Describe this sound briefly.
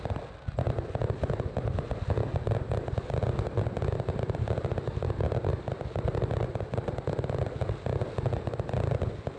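A fireworks barrage: many aerial shells launching and bursting in rapid, overlapping bangs, loud and without a break.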